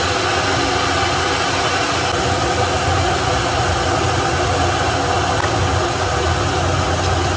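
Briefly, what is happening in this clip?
Clicks and knocks of a glass electric kettle and crockery being handled on a stone kitchen counter.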